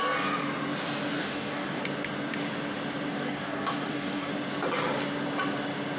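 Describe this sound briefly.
A metal spoon clinking and knocking against a metal cooking pot and a plate as biryani is dished out.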